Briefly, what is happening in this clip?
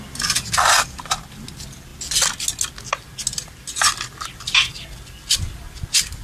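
Metal fork scraping cooked beef tikka pieces off steel skewers onto a plate: a string of irregular short scrapes and clinks, a few of them longer scrapes.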